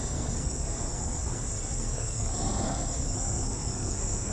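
Steady high-pitched insect chorus, a continuous even trill, over a low rumble.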